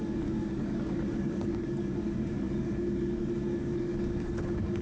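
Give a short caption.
Cabin noise of a Boeing 787-9 taxiing, heard from a seat by the wing: its General Electric GEnx engines run at low taxi power as a steady low rumble with an even hum.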